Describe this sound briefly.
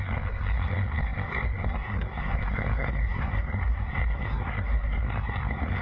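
Light single-engine propeller plane's engine and propeller running at a steady low power while taxiing, heard from inside the cockpit.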